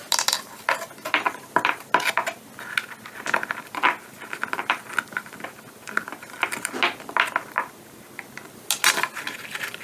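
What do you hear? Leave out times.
Wooden skewers clicking and knocking against each other and the wooden board as they are bound together into a frame, with light rustling of the wrapping tape.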